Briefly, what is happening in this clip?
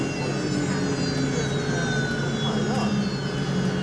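Inside the cabin of a Fokker 70 taxiing after landing, its rear-mounted Rolls-Royce Tay turbofans give a steady hum and whine.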